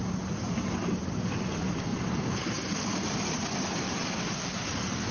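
Small ocean waves washing up onto a sandy beach: a steady rushing noise.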